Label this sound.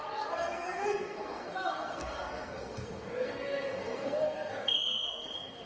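whistle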